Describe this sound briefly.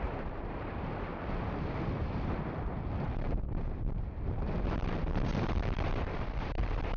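Strong wind buffeting the microphone.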